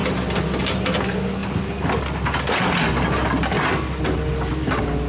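Excavator at work: its diesel engine runs with a steady low drone and a hydraulic whine that shifts in pitch, over repeated scraping and knocking as the bucket works the ground.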